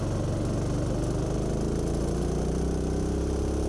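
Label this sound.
small engine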